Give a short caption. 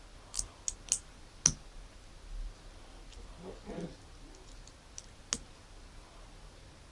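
Plastic LEGO bricks being handled and pressed together: a few faint, irregular clicks.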